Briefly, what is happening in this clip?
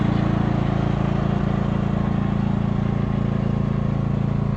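Craftsman riding lawn mower engine running steadily under way, towing a loaded cart.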